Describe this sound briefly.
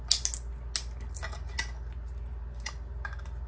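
Small metal blade picking, scraping and snapping leftover support pieces off a 3D-printed plastic goggles frame.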